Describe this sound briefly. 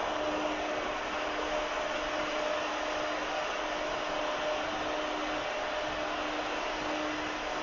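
Sandblasting nozzle blasting continuously, a loud, steady rushing hiss of compressed air and grit stripping old paint and rust from a boat hull, with a faint steady hum underneath.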